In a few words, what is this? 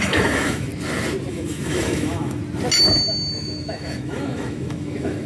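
metal parts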